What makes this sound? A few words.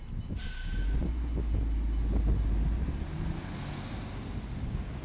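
truck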